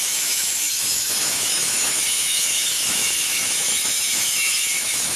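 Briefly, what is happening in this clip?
Handheld angle grinder grinding the steel tube frame of a motorcycle cart, a steady loud grinding noise with a thin high whine.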